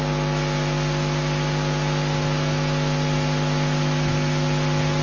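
Steady electrical hum made of several fixed tones, with an even hiss beneath it.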